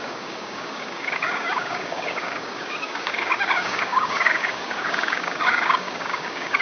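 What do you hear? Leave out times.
Wild turkeys calling while they fight.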